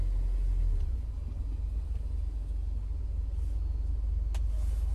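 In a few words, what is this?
car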